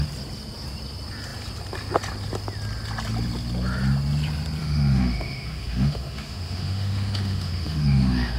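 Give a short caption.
Low, pitched animal calls at irregular intervals, some in runs of several, over a steady high whine and a few faint chirps.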